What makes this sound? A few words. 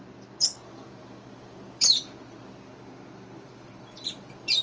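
bird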